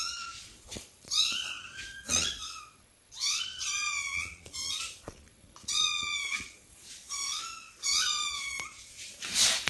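A litter of Maine Coon kittens mewing, a run of short, high, thin calls one after another and sometimes overlapping. A brief rush of noise comes near the end.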